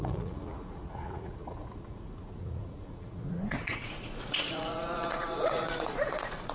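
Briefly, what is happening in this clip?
BMX bike tyres rolling over concrete with a steady rumble, broken by several sharp clacks and thuds as the bike lands and strikes the ground.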